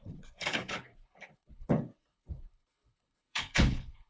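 An interior door being opened and shut: a run of knocks and scrapes, with the loudest thump just before the end as it closes, amid footsteps.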